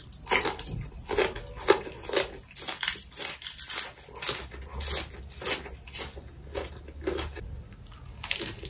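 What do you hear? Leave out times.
Close-miked mukbang eating sounds: chewing, crunching and mouth smacks while eating boiled goat head meat and raw greens.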